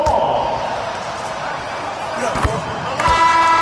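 A basketball bounces on the hardwood court over arena background noise. Near the end a short, steady arena horn sounds and cuts off abruptly.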